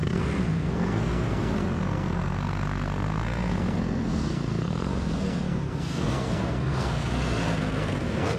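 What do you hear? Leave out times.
Several off-road dirt bike engines running and revving hard together, rising and falling in pitch, as the bikes are worked up a muddy, rutted climb under heavy load.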